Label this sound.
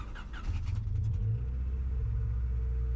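car engine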